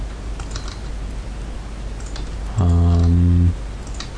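A few scattered computer keyboard key presses and clicks. Past the middle, a person's voice holds a steady hum for about a second.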